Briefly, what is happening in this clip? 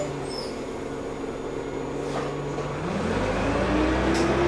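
Heuliez GX317 LPG city bus heard from inside the cabin: the engine note falls as the bus slows.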